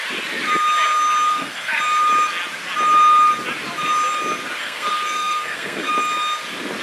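A vehicle's reversing alarm beeping steadily, about one short beep a second, starting about half a second in. Faint voices are heard under it.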